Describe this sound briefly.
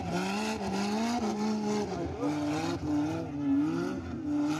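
Off-road buggy engine revving hard and easing off over and over.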